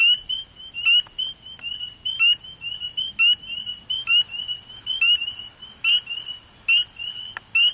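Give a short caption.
Spring peepers calling.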